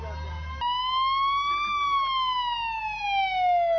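Emergency vehicle siren in a slow wail. It becomes loud about a second in, rises in pitch for a second, then falls slowly for the rest of the time.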